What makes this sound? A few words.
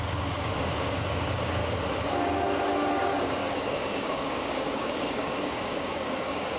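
train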